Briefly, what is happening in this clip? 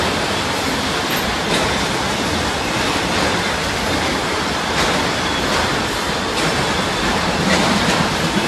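A freight train of autorack cars rolling past, with a steady rumble of steel wheels on rail and clicks as the wheels cross rail joints.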